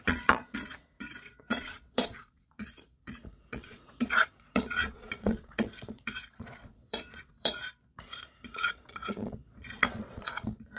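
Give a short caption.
Metal knife and fork clinking and scraping against a plate in quick, irregular strokes while cutting breaded chicken katsu.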